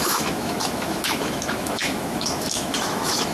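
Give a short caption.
Close-miked eating.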